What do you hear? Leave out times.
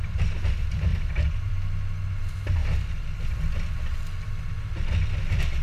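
2006 Ford F250's 6.0 Powerstroke V8 turbo-diesel running while the truck plows snow, a steady low rumble heard from inside the cab.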